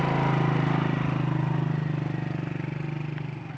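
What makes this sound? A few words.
motorcycle engine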